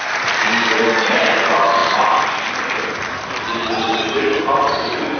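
Audience applauding, with people's voices heard over the clapping.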